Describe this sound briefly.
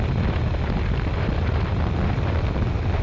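A motorcycle under way: a steady low rumble of engine and road noise, with wind rushing over the microphone.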